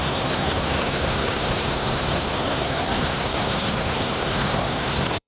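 Steady rain falling, an even hiss of many fine drops, which cuts off suddenly near the end.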